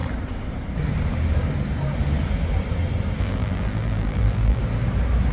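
City street traffic, a steady low rumble of passing vehicles that gets louder about a second in.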